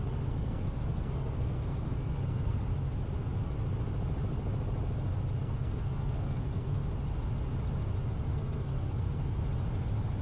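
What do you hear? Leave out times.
Steady low drone of a Robinson R66 turbine helicopter's engine and rotors, heard from inside the cabin in cruise flight.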